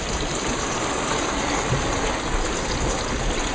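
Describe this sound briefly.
Water rushing and bubbling steadily through a homemade pool filtration system, with an aerated IBC tote filter full of churning Kaldnes media and water pouring back into the pool.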